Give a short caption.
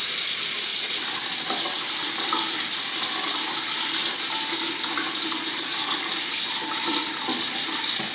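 Bathroom sink tap running in a steady stream, a constant hiss of water, while face wash is lathered and rinsed.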